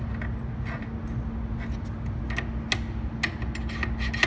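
Scattered sharp clicks and light knocks as a replacement label box is fitted into a wet-glue labelling machine, coming more often in the second half, over a steady low hum.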